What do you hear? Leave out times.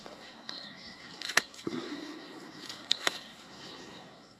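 Dandelion flower heads being picked by hand.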